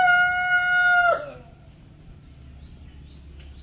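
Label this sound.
rooster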